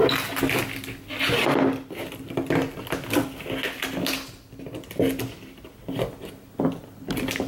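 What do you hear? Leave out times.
Hard plastic car interior trim piece being handled and pressed on a wooden workbench: irregular clicks, taps and knocks with short pauses.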